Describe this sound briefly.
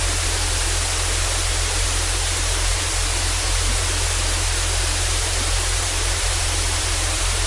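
Loud, steady static hiss with a deep hum underneath, unchanging throughout.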